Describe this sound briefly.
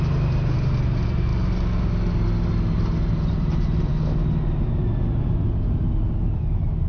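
Supercharged small-block V8 of a 1960 Corvette, heard from inside the cabin, launching hard and revving up through the gears of its manual gearbox, with a short drop in pitch at each shift and a high supercharger whine climbing with the revs.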